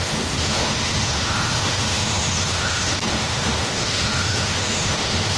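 Birds calling over a steady background hiss: faint high chirps and a short wavering call repeated about every second and a half. A single sharp click comes about two and a half seconds in.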